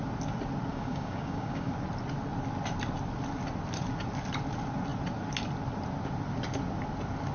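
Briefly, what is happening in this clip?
Close-up sounds of a person eating by hand: chewing, with many scattered sharp smacks and clicks, over a steady background hum.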